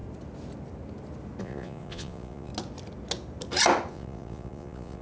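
A clamp being set and tightened on a board on a drill press table: a few light clicks and knocks, then one sharp, louder clack a little before four seconds in.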